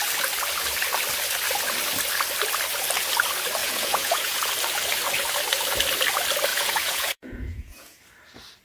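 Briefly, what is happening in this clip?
Water of a small stream trickling and splashing over rocks, steady, with scattered small ticks.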